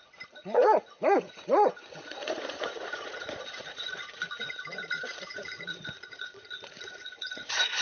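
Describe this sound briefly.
Hunting hounds baying at a wild boar held at bay: one bay.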